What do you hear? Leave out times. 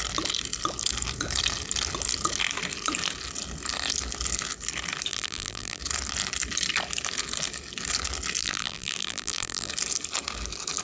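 Knife chopping shallots on a wooden cutting board in several quick runs of strokes.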